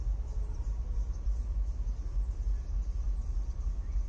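Insects trilling in a rapid, pulsing high chorus from the surrounding forest, over a steady low rumble.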